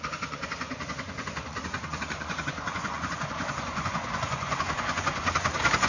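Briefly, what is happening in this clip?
Miniature steam locomotive approaching along the track: its rapid chuffing and the rattle of its wheels grow steadily louder until it comes close and loudest, with a thin steady high tone just before the sound cuts off.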